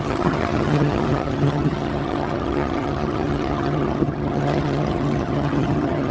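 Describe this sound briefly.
Wind buffeting the microphone.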